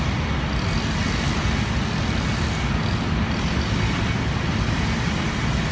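Steady low rumble of outdoor background noise, with no distinct sounds standing out.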